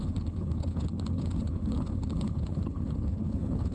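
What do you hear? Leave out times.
Steady low rumble of wind buffeting an action camera's microphone, mixed with tyre noise from a mountain bike rolling over a dirt road.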